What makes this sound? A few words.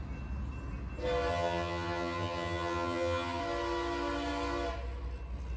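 train horn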